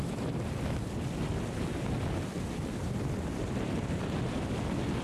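Steady wind rumble on the microphone, with small waves lapping along the shore.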